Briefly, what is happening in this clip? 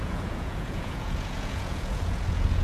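Road traffic and street ambience.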